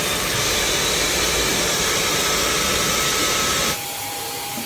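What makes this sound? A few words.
hair dryer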